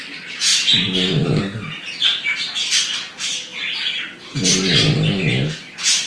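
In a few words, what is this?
dog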